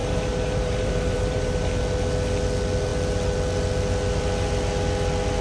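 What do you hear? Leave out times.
Concrete pump truck running while pumping: its engine and hydraulics make a steady mechanical noise with a constant whine.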